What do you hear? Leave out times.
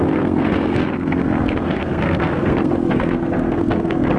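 Benelli TNT 125's single-cylinder engine running steadily at speed under wind noise on the helmet microphone.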